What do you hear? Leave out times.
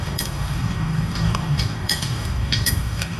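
A metal spoon clinking against an aluminium wok and a ceramic bowl as soup is ladled out.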